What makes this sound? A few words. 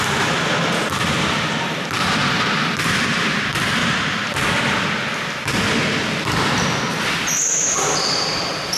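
basketball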